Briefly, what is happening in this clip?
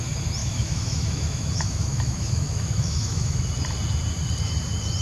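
Steady high-pitched insect chorus.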